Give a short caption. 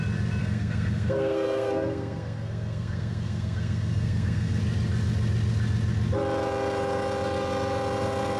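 Norfolk Southern GE ES44DC diesel locomotive leading a freight train over a grade crossing, its engines throbbing under load.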